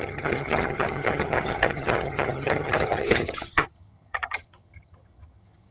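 Close rustling and clicking handling noise as the phone or camera is moved about with its microphone rubbed and covered. It stops suddenly a little under three and a half seconds in, leaving faint sound with a few scattered clicks.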